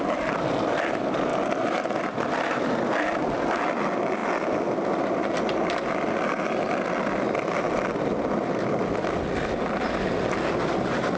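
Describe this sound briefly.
Skateboard wheels rolling on asphalt: a steady, loud rolling noise with scattered short clicks over cracks and bumps.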